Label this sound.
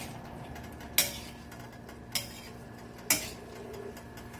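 tongs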